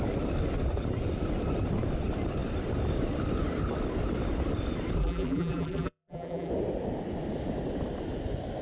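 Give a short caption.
Wind buffeting the microphone over the steady wash of surf, with the faint whir of a spinning reel being cranked.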